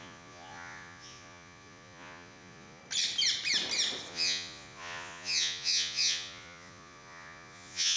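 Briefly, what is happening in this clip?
Green parakeet calling.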